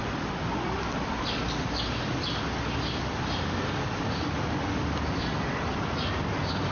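A small bird chirping repeatedly: short high chirps, about two a second, starting about a second in and running until near the end, over a steady low background noise.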